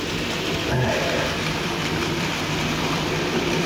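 N gauge model goods train of coal wagons running along the layout's track: a steady hissing running noise, with one brief, slightly louder sound about a second in.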